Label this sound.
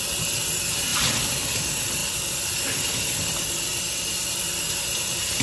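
faucet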